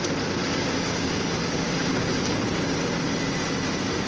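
Truck engine running steadily with tyre and road noise on a wet road, heard from inside the moving truck's cab.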